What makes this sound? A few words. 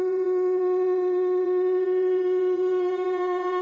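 wind instrument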